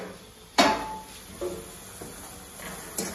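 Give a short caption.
A spatula stirring and scraping a thick coconut-and-sugar mixture in a steel pan.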